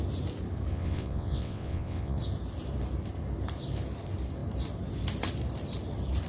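Rustling and crinkling of a white wrapper as it is pulled open by hand, with scattered sharp crackles and one louder crackle about five seconds in. A steady low hum runs underneath.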